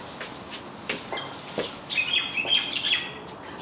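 A small bird chirping a quick run of short high notes from about two seconds in, over a few soft clicks and rustles of a leafy branch being handled.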